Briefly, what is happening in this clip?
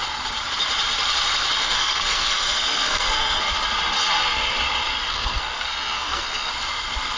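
Trail motorcycle riding over a rough, wet, stony track: running engine with steady rattling and clatter from the bike.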